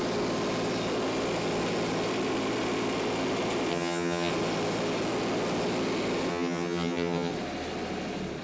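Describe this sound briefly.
Mahindra Max 26 XLT compact tractor's three-cylinder diesel engine running just after a start.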